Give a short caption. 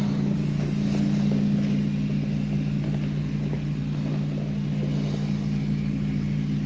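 A steady low hum made of two unchanging low tones.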